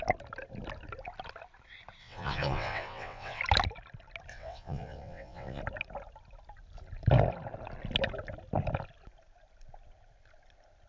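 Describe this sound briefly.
Underwater water noise picked up by a submerged camera in a river: gurgling and rushing in uneven surges, with scattered sharp knocks and scrapes of rocks and gravel being moved.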